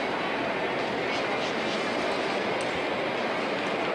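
Steady noise of a large indoor arena with indistinct voices in the background.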